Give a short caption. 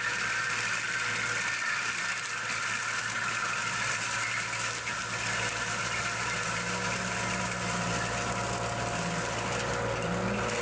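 Tractor-mounted Nyoka Bosvreter bush mulcher at work: the tractor engine runs steadily under load while the spinning rotor shreds dry brush, a constant engine hum under a dense hiss of shredding.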